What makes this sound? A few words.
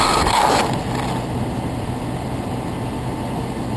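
RC car motor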